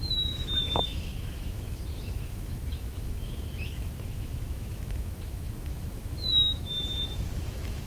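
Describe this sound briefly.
Small songbirds calling.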